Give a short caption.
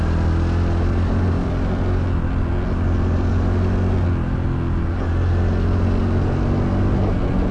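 Honda CT125 Hunter Cub's 125 cc single-cylinder four-stroke engine and exhaust running while riding. Its pitch drops and climbs again a few times as the bike slows and picks up speed.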